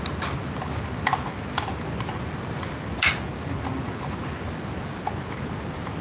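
Scattered clicks at a computer: about seven short, irregular clicks, the loudest about three seconds in, over faint room hiss.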